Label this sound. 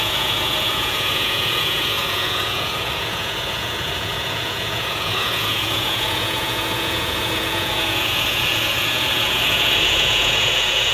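drive shaft bearing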